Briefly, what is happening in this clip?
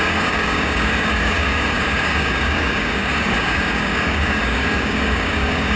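ATV engine running steadily while riding along a gravel road, with low rumbling wind and road noise on the camera mic.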